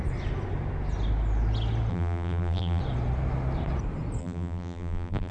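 Low steady rumble of a vehicle rolling over a cobblestone street, with faint scattered bird chirps above it and two sharp ticks near the end.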